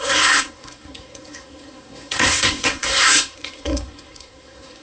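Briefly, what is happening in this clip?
Metal pot and kitchen utensils clattering and scraping in short, irregular bursts with quiet spells between, as blanched broccoli is handled after its boiling.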